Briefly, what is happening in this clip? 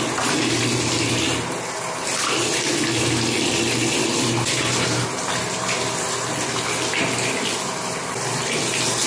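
Water running from a bathroom tap into a sink, with splashing as face-wash lather is rinsed off the face.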